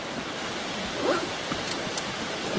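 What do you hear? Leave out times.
Steady, even rushing hiss of outdoor ambience.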